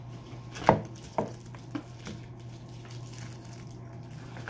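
A sharp knock on a tabletop about a second in, then a few lighter taps and handling noises, over a steady low hum.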